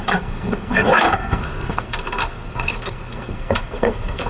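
Light clicks, taps and clatter of a wooden mousetrap and a small aluminum pop rivet being handled in a vise as the rivet is pushed into a drilled hole, with one louder knock about half a second in.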